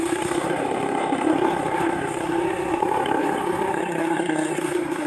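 A motor vehicle's engine running steadily at an even pitch, pulling up a climbing road.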